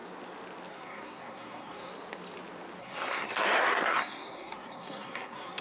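Outdoor ambience: birds chirping over a steady background hiss. A short, loud rush of noise swells up about three and a half seconds in and fades again.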